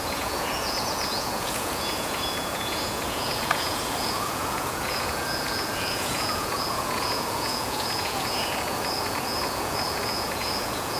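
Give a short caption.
Outdoor woodland ambience with an insect, cricket-like, trilling steadily in high, even pulses.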